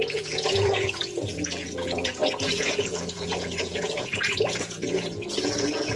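Tap water running into a sink while hands splash water onto a face, washing it.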